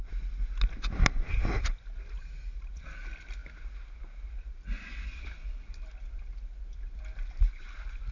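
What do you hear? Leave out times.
A swimmer moving through water with a pack: irregular splashing and sloshing close by, over a steady low rumble.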